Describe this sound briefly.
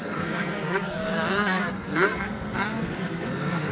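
Several 125cc two-stroke motocross bikes revving hard over the jumps, their engine pitch rising and falling again and again as riders open and close the throttle, over a steady drone of more bikes elsewhere on the track.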